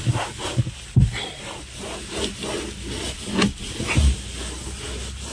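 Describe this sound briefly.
Microfibre cloth rubbing across a plastic car dashboard in uneven wiping strokes, buffing in sprayed dashboard polish, with a few soft knocks of the hand against the dash.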